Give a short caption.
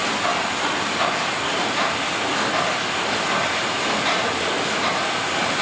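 ST Cervia's steam engine running steadily at speed: a loud, even mechanical noise and hiss with no distinct beat.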